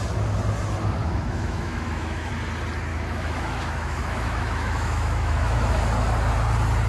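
2016 Chevy Malibu's turbocharged four-cylinder idling through a muffler-deleted dual exhaust, a steady low drone. It gets gradually louder as the microphone nears the tailpipes.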